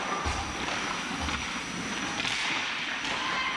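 Ice hockey play up close: skate blades scraping and cutting across the ice, with sharp clacks of sticks and puck, and two low thuds about a half and one and a half seconds in.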